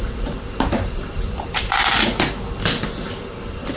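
Plastic casing of a Nikai steam iron being handled and prised apart by hand, giving a few scattered clicks and knocks, the loudest a short clatter about two seconds in.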